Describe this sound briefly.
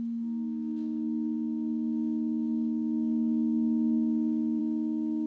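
Grand piano strings sustained by a small handheld electromagnetic string driver held against them, giving steady pure drone tones with no attack.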